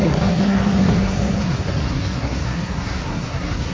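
A low, steady motor hum with a few level tones, like an engine. It fades over the first couple of seconds and leaves a quieter rumble.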